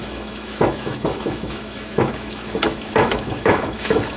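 Silicone whisk stirring flour into hot frying oil in a metal pan, with repeated swishing, scraping strokes, louder in the second half, over a faint sizzle of the flour toasting in the oil.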